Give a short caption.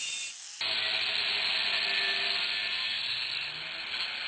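Angle grinder running against the steel of an empty propane tank, a steady loud grinding hiss. The sound is made of several short takes that cut in and out abruptly.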